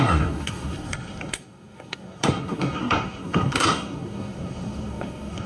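Panasonic FV-25TGU2 10-inch ceiling exhaust fan running with a steady hum, mixed with several sharp clicks and knocks. The sound cuts out suddenly about one and a half seconds in and returns about a second later with a knock.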